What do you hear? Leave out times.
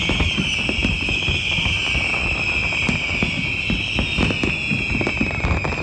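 Fireworks display going off: a dense run of booms and crackles.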